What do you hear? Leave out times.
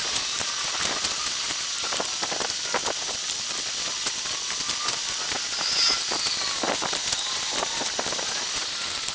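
Shallow sea water lapping and splashing around hands and a knife as a fish is cleaned at the water's edge.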